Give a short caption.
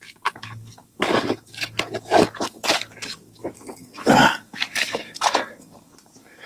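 Steel digging spade cutting and levering through turf and soil.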